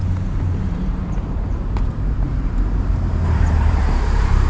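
A car driving past on the street below, its engine and tyre noise swelling in the last second or so, over a steady low rumble. A single sharp click about two seconds in.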